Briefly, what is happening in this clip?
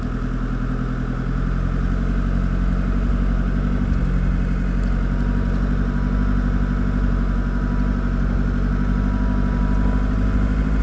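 Open safari vehicle's engine running steadily as it drives slowly through tall grass.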